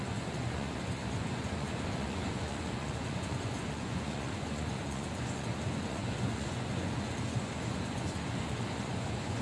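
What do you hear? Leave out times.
Steady low rumble of a road vehicle driving at motorway speed, heard from inside the cabin: tyre and engine noise through the closed window.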